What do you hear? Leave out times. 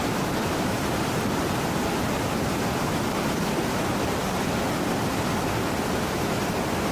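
Small waterfall and mountain stream rushing steadily over boulders, an even wash of water noise without pauses or changes.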